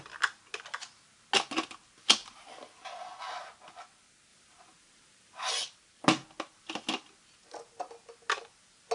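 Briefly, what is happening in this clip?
Plastic parts of a DASH electric egg cooker being handled: the clear plastic dome lid and the stacked trays click, tap and knock against the base.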